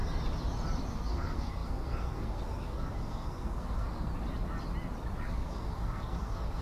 07:00 Berlin Buch, Lietzengraben - wetland ambience
15 April 2022, 07:00